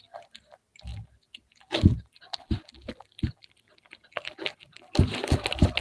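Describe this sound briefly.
Cat chewing and crunching fried fish close to the microphone, crisp skin and small bones cracking between its teeth.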